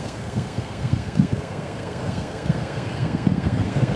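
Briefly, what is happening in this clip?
Wind buffeting the microphone.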